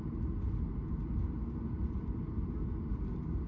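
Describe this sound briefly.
Cabin noise of a Boeing 737-800 taxiing, heard from a window seat over the wing: a steady low rumble from its CFM56-7B engines at taxi power.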